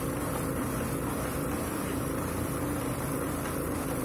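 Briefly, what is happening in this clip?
Engine of an articulating boom lift (manlift) running steadily while the boom raises and positions its basket.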